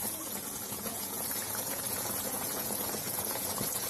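Ash gourd and chana dal curry, thinned with water, bubbling steadily in a pan at the boil.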